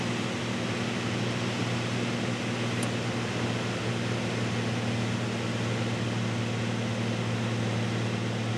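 Piper light plane's piston engine and propeller heard from inside the cockpit on approach to land: a steady low drone over an even rush of air noise.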